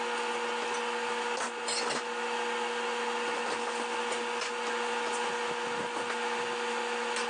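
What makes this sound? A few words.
miter saw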